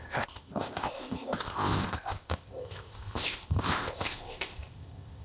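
Footsteps in snow: a string of short, irregular steps, with a brief faint mumble of voice about half a second in.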